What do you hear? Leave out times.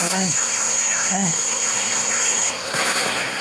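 Rainforest insects calling in a steady high chorus, with many short falling chirps throughout.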